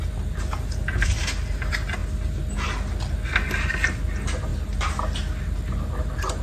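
Light scattered clicks and rustles of plastic plugs and cables being handled, over a steady low hum.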